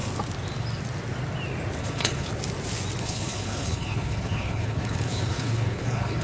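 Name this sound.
twig stove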